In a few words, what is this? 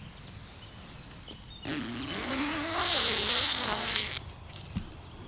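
zipper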